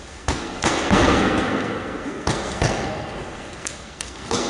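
Half a dozen sharp knocks and slaps of two men sparring, arms striking and blocking and feet stamping on the floor, irregularly spaced and echoing in a large sports hall.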